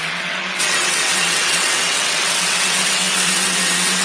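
Turbocharged pulling-tractor engine running hard on an engine dyno at high revs, a steady loud drone that gets louder and brighter about a second in as it climbs toward full power.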